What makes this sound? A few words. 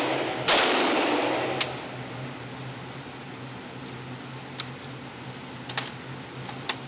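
rifle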